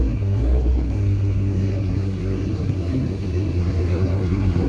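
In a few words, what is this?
rally car engine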